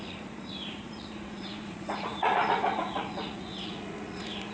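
Birds chirping in quick, short, repeated calls, with a louder burst of chicken clucking about halfway through.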